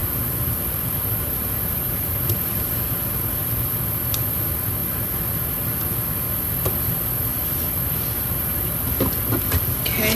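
Steady low background hum, with a few faint ticks and light rustles from planner stickers being handled and pressed onto paper pages.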